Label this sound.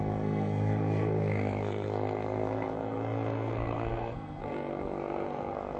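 engine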